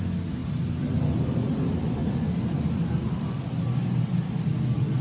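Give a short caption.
Steady low rumble of a moving amusement-ride vehicle, swelling and easing a few times, with indistinct voices mixed in.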